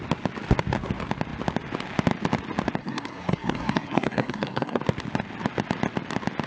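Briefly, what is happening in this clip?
Fireworks display.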